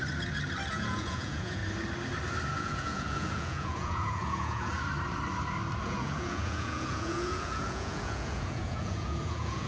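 Holden stunt ute drifting in circles: tyres squealing continuously, the squeal's pitch wavering up and down, over a hard-revving engine.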